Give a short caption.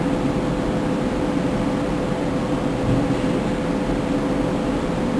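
A steady, even hiss with a constant low hum from equipment running, like a cooling fan.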